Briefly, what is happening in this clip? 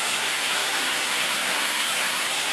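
A steady, even hiss with no pauses or changes in level.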